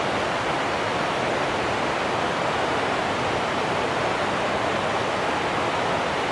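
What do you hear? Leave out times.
Steady, even rushing of running water, with no change in level throughout.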